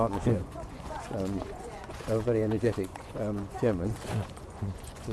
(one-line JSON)
{"title": "Walk Three: Friends of Efford Valley", "date": "2010-10-04 16:08:00", "latitude": "50.39", "longitude": "-4.10", "altitude": "69", "timezone": "Europe/Berlin"}